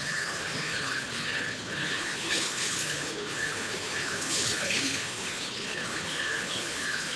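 Outdoor ambience: birds chirping here and there over a steady high call that pulses about twice a second.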